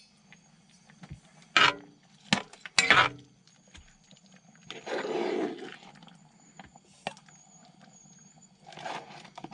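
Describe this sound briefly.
Cooking noise at a cast-iron pot of soup.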